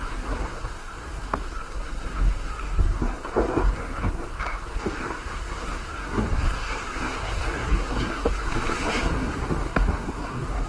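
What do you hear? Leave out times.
Water rushing and slapping against a Hobie Cat catamaran's hull as it sails upwind through choppy water in a strong wind, with irregular splashes.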